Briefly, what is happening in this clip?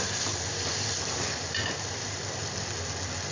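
Capsicum and tomato masala sizzling in a pan over high heat while a steel spoon stirs it, with occasional scrapes and clicks of the spoon against the pan. The mix is being fried dry so that any leftover water cooks off.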